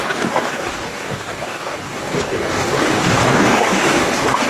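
Small sea waves washing and splashing against large boulders at the waterline, swelling about two and a half seconds in.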